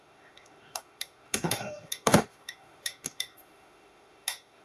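Small pink plastic compact case handled as an ASMR trigger: scattered sharp plastic clicks and taps, the loudest a little under two and a half seconds in.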